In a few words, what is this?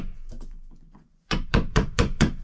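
hammer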